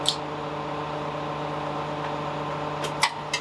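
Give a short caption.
A steady mechanical hum with a low, even tone, broken by short sharp clinks of metal parts being handled.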